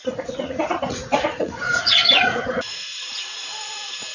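Chickens clucking, with high chirping calls about two seconds in. It cuts off suddenly to a quieter steady outdoor background with a faint bird chirp near the end.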